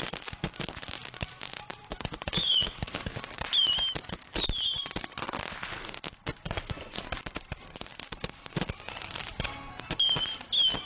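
Fireworks going off at close range: rapid, irregular firecracker and rocket bangs and pops, dozens of sharp cracks close together, with several brief high squeals mixed in.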